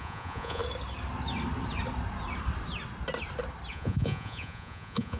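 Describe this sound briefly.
A quick run of short, falling bird-like chirps.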